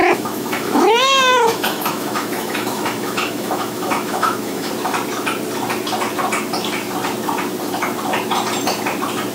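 Domestic cat meowing twice: a short meow, then a longer one that rises and falls in pitch. Faint scattered clicks follow.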